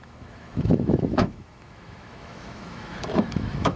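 Hatchback car doors being worked: a door shut with a thud and latch click about a second in, then latch clicks and a thump near the end as the front passenger door is opened.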